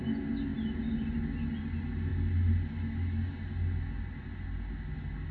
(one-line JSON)
{"title": "Praha, Bělohorská - unused trampole", "date": "2011-06-21 16:55:00", "description": "mic at different position", "latitude": "50.09", "longitude": "14.38", "altitude": "300", "timezone": "Europe/Prague"}